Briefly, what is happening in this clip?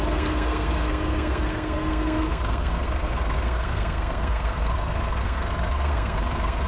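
Takeuchi compact loader's diesel engine running steadily as the machine drives along.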